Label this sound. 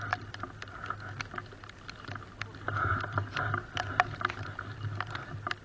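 ticking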